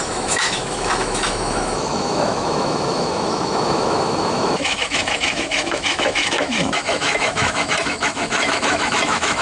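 A blade cutting and scraping a green bamboo pole in quick rasping strokes, starting about halfway through, after a steady hiss.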